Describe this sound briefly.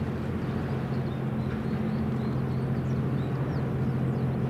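Steady low hum of the helicopter destroyer JS Kaga's engines and machinery as the ship passes, with one constant deep drone tone.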